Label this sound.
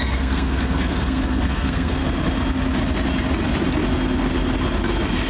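freight train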